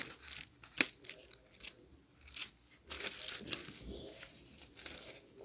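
Thin Bible pages rustling as they are leafed through, with one sharp tap about half a second in and fainter page handling after.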